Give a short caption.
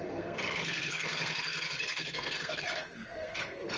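Bowl gouge cutting the inside of a spinning wooden bowl on a lathe.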